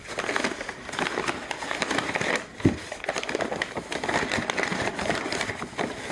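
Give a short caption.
Crumpled brown kraft packing paper being pulled and handled in a cardboard box, crackling and crinkling steadily.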